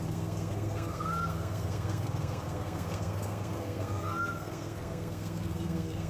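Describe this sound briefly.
Steady trickling, pouring water-like noise over a low hum.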